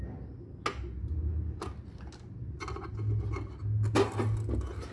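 A few sharp clicks and small knocks of metal RCA plugs being handled at a car amplifier's input sockets, over a low steady hum.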